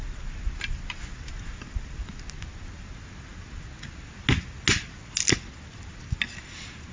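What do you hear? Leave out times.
A string of sharp, short clicks and snaps, some single and some in quick groups of two or three, with quiet gaps between them.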